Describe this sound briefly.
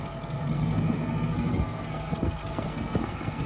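An engine running steadily at idle, a low even hum, with a few short knocks.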